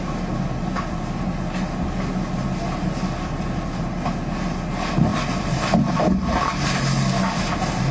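Steady low background hum and rumble, with a few sharp rustles and clicks past the middle.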